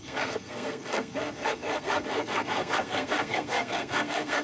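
Hand saw cutting through a PVC pipe with quick, even back-and-forth strokes, about four a second, starting a moment in.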